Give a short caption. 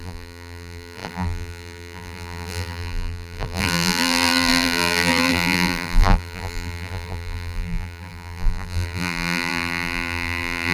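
BRP Ski-Doo Backcountry 850 snowmobile's two-stroke engine riding along a trail.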